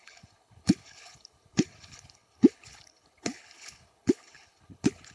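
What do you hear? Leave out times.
A catfish kwok (квок), a curved metal rod with a handle, being struck into the water in a steady rhythm.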